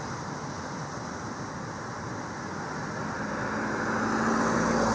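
Steady background rush that swells from about halfway through, a low hum rising with it and peaking near the end.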